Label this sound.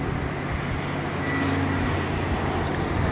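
ambient hum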